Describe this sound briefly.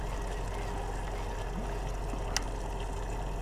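A boat's steady low motor hum.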